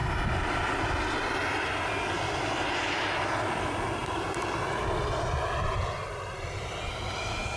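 Model turbine jet engine of an HSD T-45 Goshawk in flight on landing approach with its gear down, a steady rushing whine. It swells about three seconds in, then fades as the jet moves away.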